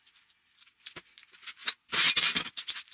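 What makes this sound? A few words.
angle grinder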